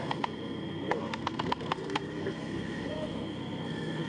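An off-road 4x4's engine idling steadily in the background, with a quick, even run of about eight sharp clicks a little after a second in.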